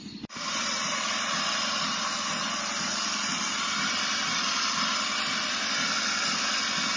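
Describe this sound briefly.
Cordless battery-powered pressure washer: its pump motor runs with a steady, fast-pulsing hum.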